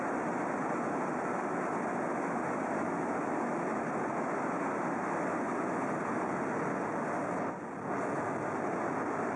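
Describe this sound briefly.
Hydroelectric turbine and generator of the Kurobe No. 4 power station spinning at high speed, a loud, steady rushing noise.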